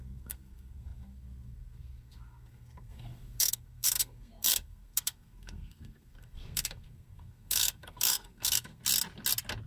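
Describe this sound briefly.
Ratchet tool clicking as it drives in the screw that holds a ground wire to the car body.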